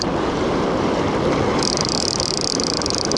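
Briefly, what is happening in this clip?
Fly reel drag clicking in four short runs of rapid high clicks as a hooked fish takes line, over the steady rush of a shallow river riffle.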